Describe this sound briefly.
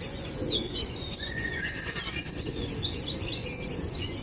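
Songbirds singing.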